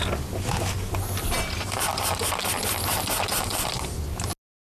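Cloth rag rubbing and wiping in a finned metal reaction chamber, with scattered clicks and knocks of handling; the rubbing is densest in the middle and the sound cuts off suddenly near the end.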